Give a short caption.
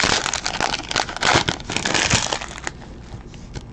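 Plastic trading-card pack wrappers crinkling and tearing open in the hands, in irregular bursts with short pauses between them.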